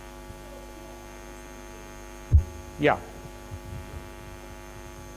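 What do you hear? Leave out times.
Steady electrical mains hum on the sound system.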